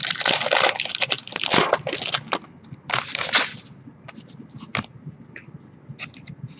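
Foil trading-card pack wrapper being torn open and crinkled in the hands, a dense crackling for about four seconds, then a few sparse light clicks as the cards are handled.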